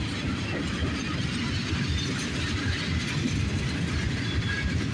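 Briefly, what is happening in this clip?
Freight train cars (covered hoppers and tank cars) rolling past at close range: a steady, low rumble of wheels on the rails with faint clatter.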